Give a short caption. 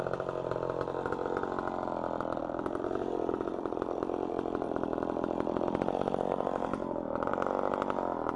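McCulloch Pro Mac 700 two-stroke chainsaw cutting through a log under load, its engine pitch dropping and wavering as the chain bites.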